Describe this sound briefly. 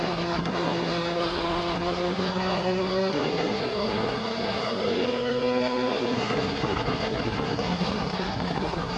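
Onboard sound of a 2006 Honda CBR1000RR Fireblade's inline-four engine at track speed, the note climbing in long sweeps as it accelerates through the gears and dropping as it slows for corners, under heavy wind rush.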